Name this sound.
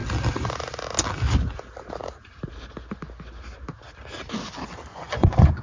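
handling noise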